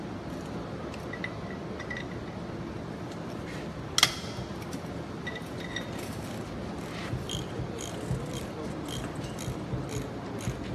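Hand wrenches and loosened bolts clinking against the steel flange of a KUKA six-axis robot arm's first axis during dismantling: scattered light metallic clinks, with one sharp, ringing clink about three and a half seconds in.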